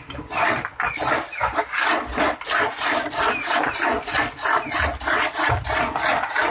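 Hand milking: jets of milk squirting from a desi cow's teats into a steel pail, in an even rhythm of about four squirts a second.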